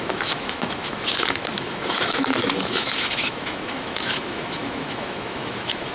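Origami paper crinkling and rustling as it is creased and pressed flat by fingertips. The crackles come in a dense cluster about one and a half to two and a half seconds in, with a few single ticks later.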